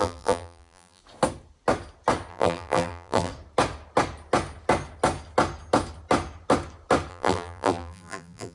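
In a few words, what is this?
hammer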